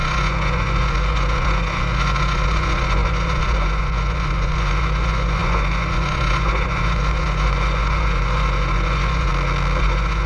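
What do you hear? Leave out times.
Motorboat engine running steadily: a loud, constant low drone.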